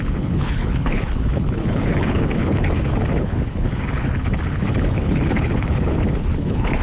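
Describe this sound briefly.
Wind buffeting the microphone during a fast mountain bike descent on a dirt trail, with the tyres rolling over dirt and stones and scattered short knocks and rattles from the bike. The noise is loud and steady.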